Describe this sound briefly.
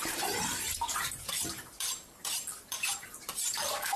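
Bathwater splashing and sloshing in a tub, with many small irregular clicks, knocks and clinks.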